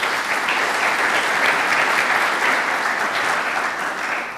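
Audience applauding, a dense patter of clapping hands that dies away near the end.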